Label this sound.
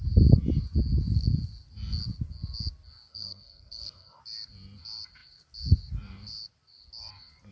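insect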